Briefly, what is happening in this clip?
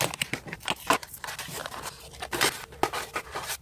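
Clear plastic retail packaging being opened by hand.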